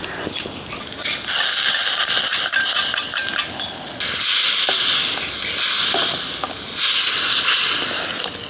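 A hot tempering of mustard seeds, dried red chillies, curry leaves and asafoetida in oil, sizzling and hissing as it hits green gram saaru in a steel pot. There is a long sizzle from about one and a half seconds in, then three shorter bursts of about a second each, with a few light clicks of the ladle.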